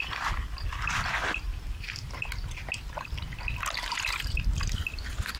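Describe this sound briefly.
Hands sloshing and splashing water in a plastic basin while handling fish, with irregular small splashes and drips.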